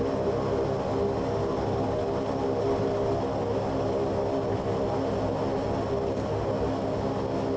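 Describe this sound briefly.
A Saab 340's twin General Electric CT7 turboprop engines and propellers running steadily at taxi power, heard inside the cockpit as a steady drone made of several pitched tones.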